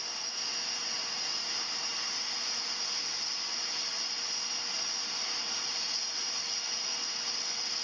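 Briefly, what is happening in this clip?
A turbine engine running steadily.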